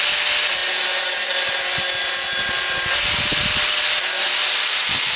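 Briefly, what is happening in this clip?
Angle grinder with an abrasive disc grinding plug welds flush on sheet steel.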